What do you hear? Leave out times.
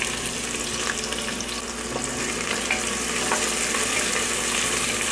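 Chopped onion sizzling in hot oil in a pressure cooker while a wooden spatula stirs it. There is a steady frying hiss, with a few sharp knocks of the spatula against the pan.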